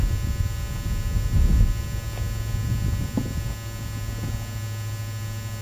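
Steady electrical hum with a stack of constant tones. There is low rumbling on the microphone in the first two seconds and a couple of faint clicks in the middle. The motor is not running.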